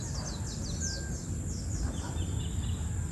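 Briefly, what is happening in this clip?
Dusk bird chorus.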